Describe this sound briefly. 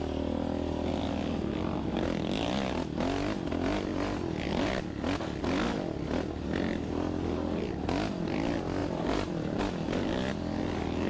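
The 686 cc single-cylinder four-stroke engine of a Yamaha Raptor 700R sport ATV is being ridden hard, its revs rising and falling continually as the rider works the throttle. Short clatters and knocks are heard throughout.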